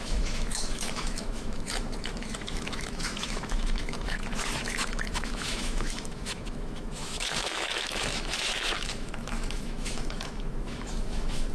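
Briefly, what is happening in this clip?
A raccoon crunching and chewing Cheetos: a run of small crisp crunches.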